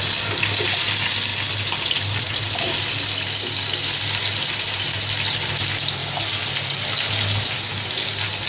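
Spring onion bulbs sizzling in hot oil in a non-stick frying pan: a steady hiss with light crackling, kept up as more pieces are dropped in.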